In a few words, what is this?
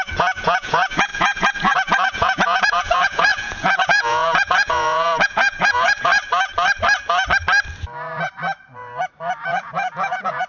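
goose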